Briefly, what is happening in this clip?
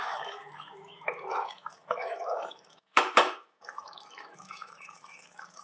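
Spicy fish curry bubbling and plopping as it simmers in the pan, over a steady faint hiss.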